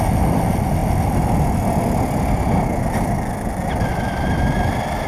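RC car driving fast on asphalt, heard from a camera mounted on it: a steady, loud rumble of tyres and chassis vibrating over the pavement, with a faint motor whine that shifts in pitch about four seconds in.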